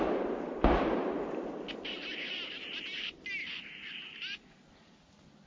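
Two shotgun or rifle shots about a second apart, each with a long rolling echo through the woods, from a driven boar hunt. They are followed by a couple of seconds of high, wavering animal calls that break off suddenly.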